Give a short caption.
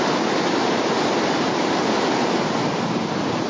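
Ocean surf breaking and washing in, a steady, loud wash of water noise.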